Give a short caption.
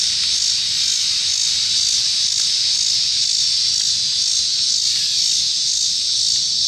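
Steady insect chorus.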